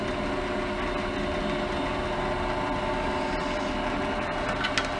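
South Bend 13" x 40" tool room lathe running steadily on its 3/4 hp three-phase motor and flat belt drive, with the power cross feed engaged. A couple of light clicks near the end.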